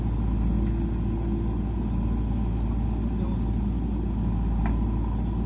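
JCB 3DX backhoe loader's diesel engine running steadily under hydraulic load while the backhoe arm digs a bucket of soil and lifts it: a low, even rumble.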